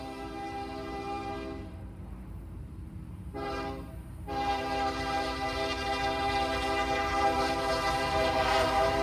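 Union Pacific diesel freight locomotive's multi-chime air horn sounding for a grade crossing: a long blast that stops about two seconds in, a short blast around three and a half seconds, then a long, louder blast from about four and a half seconds, over the low rumble of the approaching train.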